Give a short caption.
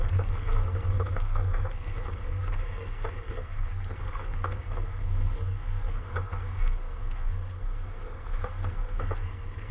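A BMW 335d drives on packed snow, heard from a camera mounted outside on the car's side. There is a heavy, steady low rumble of wind buffeting and road noise over a hiss of tyres on snow.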